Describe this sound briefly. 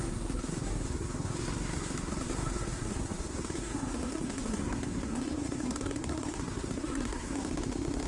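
Trials motorcycle engine heard close up from the bike itself, its pitch rising and falling again and again with the throttle as it picks its way up a rocky trail, with a few short knocks along the way.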